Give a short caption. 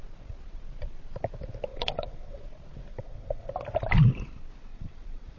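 Water gurgling and sloshing around a camera held under the river's surface, with scattered knocks and bumps.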